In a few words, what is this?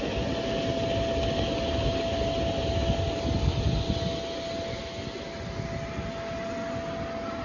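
blower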